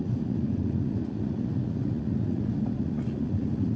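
Steady low roar of an Airbus A380 passenger cabin during the approach to landing: engine and airflow noise heard from inside the aircraft.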